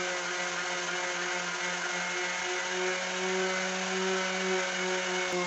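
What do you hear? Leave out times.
A motor running steadily in the workshop: a constant pitched hum with a thin higher whine.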